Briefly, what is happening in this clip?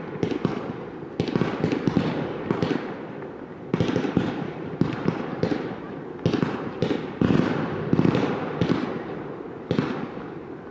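Fireworks cakes (multi-shot batteries) firing.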